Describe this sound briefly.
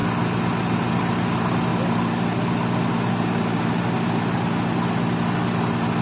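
Diesel engine of a JCB 3DX backhoe loader running steadily.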